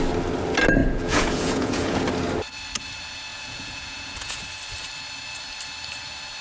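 Light metal clicks and knocks as a new Exedy flywheel is set onto the crankshaft flange and its bolts are started by hand, the sharpest click about a second in. A steady hiss underneath cuts off suddenly about two and a half seconds in, leaving only a few faint ticks.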